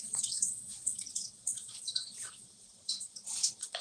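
Blended carrot-and-milk mixture pouring from a steel mixer jar through a plastic mesh strainer into a pot, with irregular splashing and trickling. A little before the end a steel spoon stirs and presses the pulp against the mesh.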